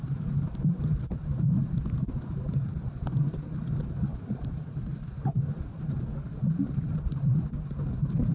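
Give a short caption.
Muffled underwater sound from a camera held below the surface while snorkeling: a continuous low rumble that swells and pulses irregularly, with scattered soft clicks and knocks.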